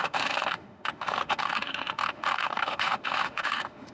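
Fast typing on a computer keyboard: a dense run of key clicks with a short pause about a second in.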